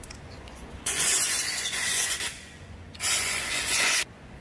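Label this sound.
spray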